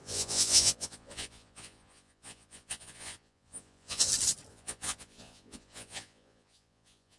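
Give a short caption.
A ruler scraping along the floor, pushing the loose edge of coloured rangoli powder into a straight border, with light taps in between.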